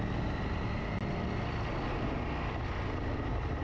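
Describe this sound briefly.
Motorcycle engine running under way.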